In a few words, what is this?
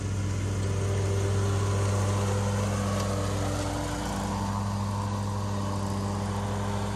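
lawn mower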